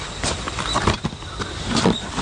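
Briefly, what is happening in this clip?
Hands handling padded camping-lantern cases: zippers opening, fabric rustling, and scattered light clicks and clinks of metal lanterns being lifted out.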